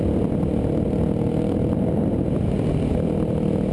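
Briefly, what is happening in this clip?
Dirt bike engine running and revving, its pitch rising and falling again and again over a dense low rumble, heard through the rider's helmet-mounted camera.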